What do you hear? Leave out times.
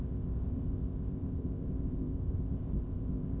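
Stadler GTW diesel light-rail car running at speed, heard from inside the passenger cabin: a steady low diesel drone and rumble of wheels on the rails.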